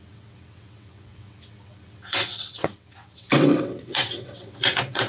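About one and a half seconds in, a series of short, sharp metallic clicks and knocks begins: a 1 Kčs coin being handled on the metal top of a TUS Praha coin payphone and pushed into its coin slot. The loudest clicks come near the end.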